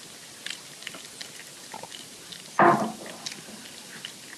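A cat eating from a bowl, chewing and biting with faint small clicks. About three seconds in, one short, much louder sound stands out from the chewing and fades within about half a second.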